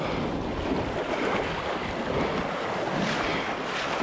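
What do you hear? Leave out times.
Choppy seawater splashing and sloshing right at the microphone as a bodyboard is pushed through swell, with irregular splashes throughout and wind buffeting the microphone.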